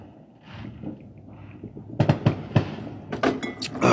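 Scattered sharp firecracker pops, several in a row about halfway through, followed by a louder rushing burst near the end.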